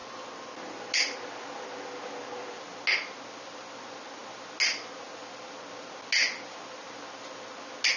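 Side cutters snipping the tails off plastic zip ties: five sharp snaps, one every couple of seconds.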